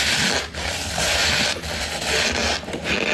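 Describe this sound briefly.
Thick freezer frost being scraped and scooped up, and crisp frost being bitten and chewed, in dense runs of short crunches that swell louder in stretches.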